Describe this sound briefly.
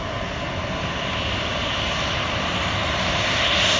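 Small 1955-built diesel shunting locomotive running as it hauls tank wagons past.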